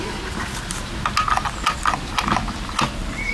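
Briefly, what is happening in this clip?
Birds chirping.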